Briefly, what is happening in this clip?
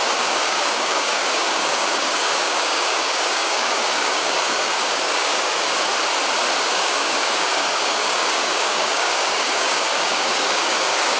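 Steady rain, an even hiss throughout.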